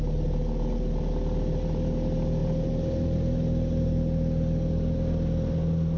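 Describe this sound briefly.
Light single-engine airplane's piston engine and propeller during the takeoff roll and climb-out, heard from inside the cabin.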